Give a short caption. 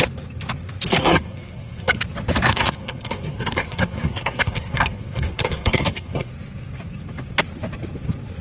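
Irregular clicks, taps and metallic clinks of hands and tools working copper conductors into a steel electrical sub-panel box and its terminal bars, over a low steady hum.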